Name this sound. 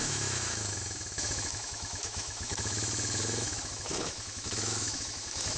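ATV engine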